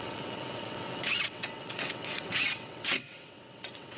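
A cordless power tool with a socket runs the brake caliper bracket bolts in short bursts, starting about a second in, each burst a brief whirr. Before that, a steady mechanical hum is heard.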